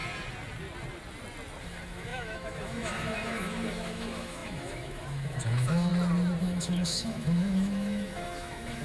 Liberty Square, Taipei - No Nuke
Opposed to nuclear power plant construction, Binaural recordings, Sony PCM D50 + Soundman OKM II
中正區 (Zhongzheng), 台北市 (Taipei City), 中華民國, 3 May